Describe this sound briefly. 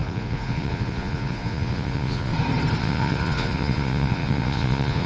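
Suzuki Raider 150 Fi's single-cylinder engine running steadily at idle and low speed in stop-and-go traffic.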